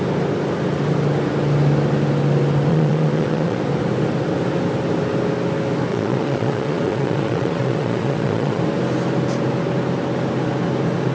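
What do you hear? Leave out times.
Engine drone and road noise of a bus at highway speed, heard from inside the cabin.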